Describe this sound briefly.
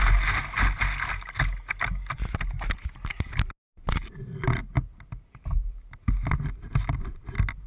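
Radio-controlled speedboat running across choppy water, heard from a camera on its deck: a steady rush of water and wind over the hull.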